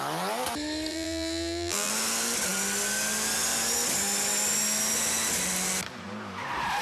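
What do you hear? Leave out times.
Ford Fiesta rally car's engine revving hard, its pitch swinging rapidly up and down as the throttle is worked in a slide, with tyre squeal.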